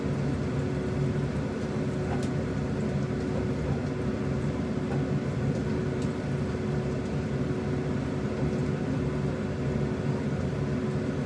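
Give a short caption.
Minced garlic frying in oil in a nonstick wok, sizzling steadily while a spatula stirs it, with a few light clicks of the spatula on the pan. A steady hum with a constant tone runs underneath.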